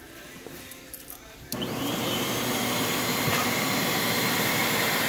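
Portable carpet extractor's vacuum motor switching on abruptly after a few faint clicks, under two seconds in, then running steadily.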